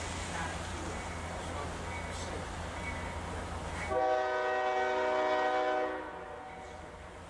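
A steady low rumble, then about halfway in a locomotive horn sounds one long blast of about two seconds, several tones at once, from an approaching train.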